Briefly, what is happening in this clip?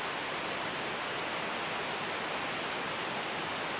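Steady rushing of river water, an even unbroken noise with no changes in level.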